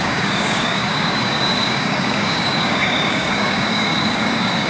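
Chorus of crickets: several faint, high, steady trills overlapping at slightly different pitches.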